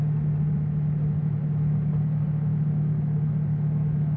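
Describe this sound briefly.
Airbus A350-900 cabin noise during the climb after takeoff: the steady drone of its Rolls-Royce Trent XWB turbofans and the rush of air past the fuselage, with a strong, even low hum underneath.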